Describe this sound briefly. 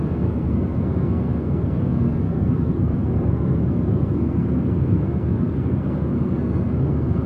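Car driving at motorway speed: a steady, low rumble of road, tyre and engine noise.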